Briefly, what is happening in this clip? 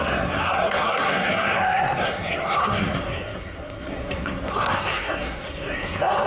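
Several voices shouting and calling out around a boxing ring, over scattered sharp thuds from the boxers: gloves landing and feet on the ring canvas.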